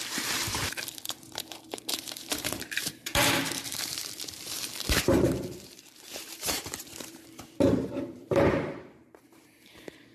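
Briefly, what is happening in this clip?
A taped cardboard parcel is opened by hand: packing tape is torn off, and the cardboard and packing material are crumpled and rustled. The sound comes in irregular bursts, with light knocks as the box and its contents are handled.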